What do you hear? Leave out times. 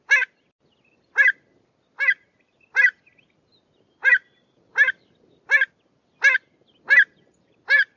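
Pied avocet calling.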